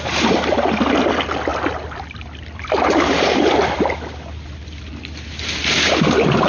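Shallow muddy pond water splashing and sloshing in three bursts, each a second or two long, as the water is stirred.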